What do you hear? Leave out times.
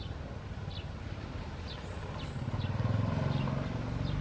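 Outdoor ambience.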